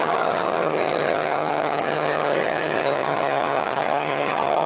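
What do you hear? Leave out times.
Crowd din in a basketball hall: many spectators' and players' voices talking and calling at once, steady throughout, with the occasional thud of a basketball bouncing on the court.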